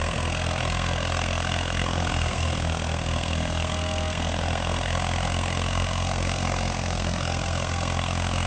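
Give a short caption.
Ghazi tractor's diesel engine running steadily under load, driving a wheat thresher through its PTO, with the thresher's drum and belts turning.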